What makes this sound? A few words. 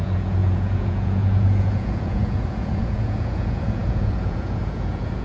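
car door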